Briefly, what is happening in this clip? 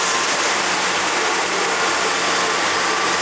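Steady rushing wind noise on the microphone of a camera riding an open chairlift.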